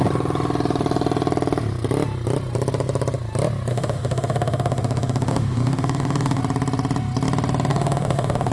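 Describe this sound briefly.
Small motorcycle engine running at a steady speed while riding.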